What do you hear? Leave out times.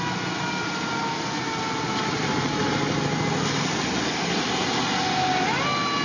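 A Federal Q mechanical siren on an approaching fire engine winds down, its wail falling slowly in pitch.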